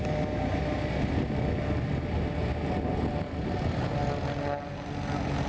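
Single-engine Cessna's piston engine and propeller running at taxi power, a loud steady hum with a slight dip about four seconds in.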